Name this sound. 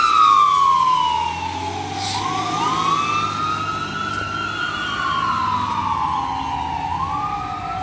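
fire engine siren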